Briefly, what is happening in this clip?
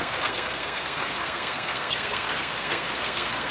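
Heavy rain pouring onto standing water on pavement: a dense, steady hiss of splashing drops, thick with fine ticks of individual drops hitting the water.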